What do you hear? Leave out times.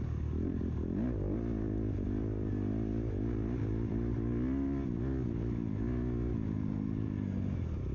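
Dirt bike engine revving up and down continuously as the rider works the throttle over a rough trail.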